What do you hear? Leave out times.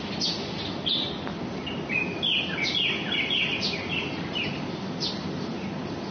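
Small birds chirping: quick runs of short, high notes come again and again, some clusters of several notes close together. Under them is a steady low background noise.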